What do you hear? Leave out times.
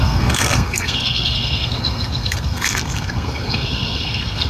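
Dawn chorus of chirping insects and frogs: short pulsed trills repeating again and again. Over it come a few sharp clicks.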